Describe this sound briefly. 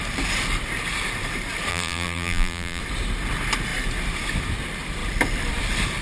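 Water rushing along the hull of a sailing dinghy under way, with wind on the microphone.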